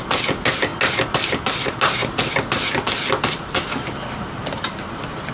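Oracle card deck being shuffled by hand: a quick run of light card flicks and snaps that thins out and stops about three and a half seconds in, with a couple of stray taps after.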